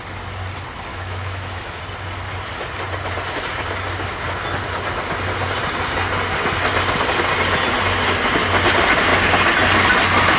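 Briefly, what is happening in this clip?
JNR Class D51 2-8-2 Mikado steam locomotive hauling a passenger train by, drawing closer and growing steadily louder, with a low regular beat under a rising rush of wheel and rail noise.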